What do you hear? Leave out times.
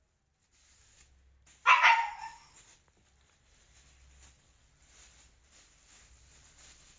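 Thin plastic bag crinkling and rustling as it is handled, in small irregular crackles.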